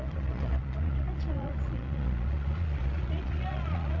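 Steady low rumble of a moving vehicle heard from inside the cabin, with girls' voices talking and laughing over it.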